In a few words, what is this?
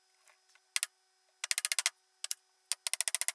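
workbench handling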